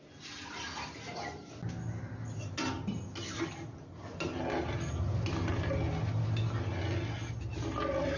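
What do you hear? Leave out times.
A metal ladle stirring thick sambar dal in a metal pan: the liquid sloshes and the ladle scrapes.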